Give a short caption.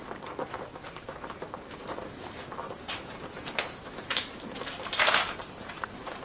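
Nine-day-old Pembroke Welsh Corgi puppies suckling at their mother: a busy patter of small wet clicks and smacks from the nursing mouths.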